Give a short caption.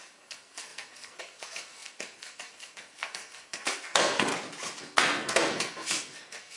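Flurries of rapid kicks and punches striking a Century Wavemaster freestanding punching bag. Four bursts of several quick hits each.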